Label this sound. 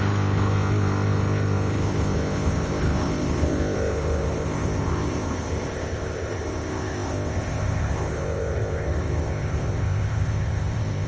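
small engine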